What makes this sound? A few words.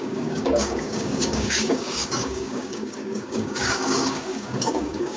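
spatula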